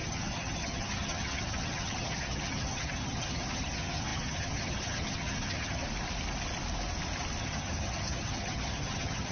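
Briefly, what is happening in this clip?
Spring water pouring steadily from a spout in a stone wall and splashing onto rocks below, an even, unbroken rush of falling and running water.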